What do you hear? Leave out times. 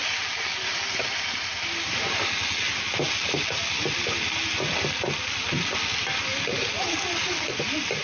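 Chopped green chillies and potato frying in oil in a metal kadai, sizzling steadily while a metal ladle stirs and scrapes against the pan with frequent clicks and clinks.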